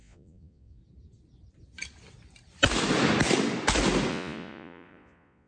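Shotgun shots at ducks: three sharp blasts within about a second, starting about two and a half seconds in, with a long echoing tail that fades over about two seconds.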